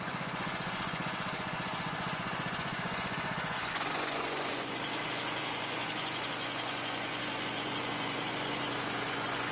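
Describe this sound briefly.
Woodland Mills HM126 bandsaw mill's gas engine running.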